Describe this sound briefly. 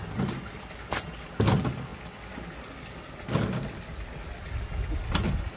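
Passion fruit picked up by hand and dropped one or a few at a time into a plastic crate: irregular knocks of fruit landing on the crate and on other fruit, a dozen or so spread unevenly, over a steady faint hiss.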